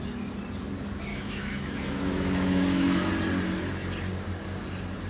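A motor vehicle's engine hum swells and fades as it passes, loudest about three seconds in, with small birds chirping briefly over it.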